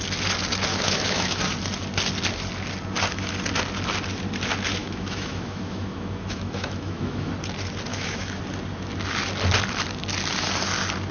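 Baking parchment paper rustling and crinkling in irregular bursts as it is lifted, peeled back and smoothed over strips of sponge biscuit, over a steady low hum.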